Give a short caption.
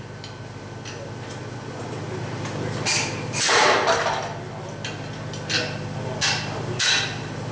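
Power hammer striking a hand-held top tool set on a red-hot steel strap over a bottom swedge.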